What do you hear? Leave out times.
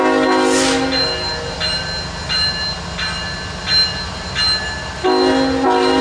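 CSX diesel freight locomotive's air horn sounding a chord.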